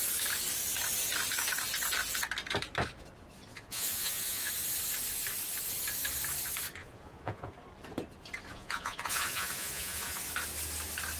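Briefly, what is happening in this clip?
Aerosol spray paint cans hissing in four long bursts.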